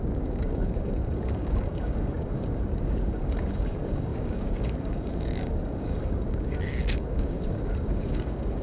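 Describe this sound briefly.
Steady rushing noise of water from a dam spillway's tailwaters, mixed with wind rumbling on the microphone, with a few brief clicks.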